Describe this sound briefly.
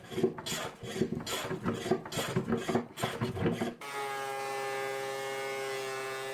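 A hand tool worked across wood in quick back-and-forth rasping strokes.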